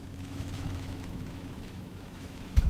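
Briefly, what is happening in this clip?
Low steady rumble with a faint even hum inside a car cabin.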